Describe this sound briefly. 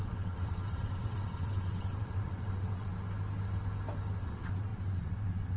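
Wood lathe motor running steadily with a low hum as the bowl spins, with a hiss that comes and goes as a rag is rubbed on the turning bowl to apply finish.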